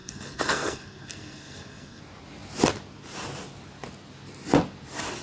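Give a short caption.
Plastic cutting tool chopping down through kinetic sand.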